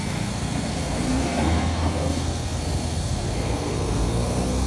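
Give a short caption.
A metal spatula scraping and clacking quickly against a wok as rice sizzles over a gas flame.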